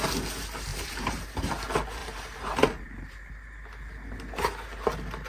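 Plastic bubble wrap faintly rustling and crinkling as it is handled and pushed aside, dying away about two and a half seconds in, followed by a few light taps.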